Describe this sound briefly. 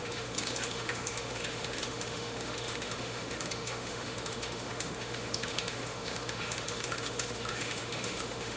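Water dripping in many irregular light ticks over a steady low hum.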